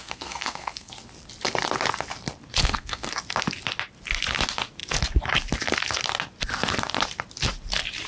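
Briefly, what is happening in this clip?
Dried plaster clay shell cracking and crumbling as fingers squeeze and tear it apart, a crisp crackling crunch in rapid runs.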